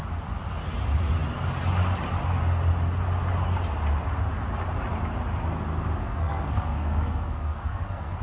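Steady low rumble of motor-vehicle noise with a constant low hum.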